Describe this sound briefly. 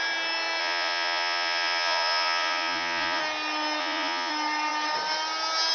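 Oscillating cast saw running with a steady high whine as it cuts through a cast.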